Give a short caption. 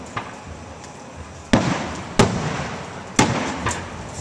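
Aerial firework shells bursting overhead: about seven sharp booms, each trailing off in a rolling rumble, with a few fainter pops in between.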